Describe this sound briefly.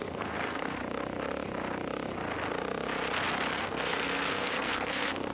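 Yamaha Raptor 660 ATV's single-cylinder four-stroke engine running steadily under throttle while riding at speed.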